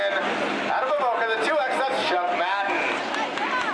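A voice talking, the words not made out.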